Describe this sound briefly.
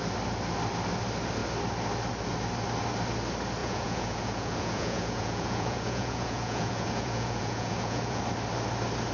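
Cessna 150's Continental O-200 four-cylinder engine and propeller droning steadily in the cockpit, over a constant rush of wind noise.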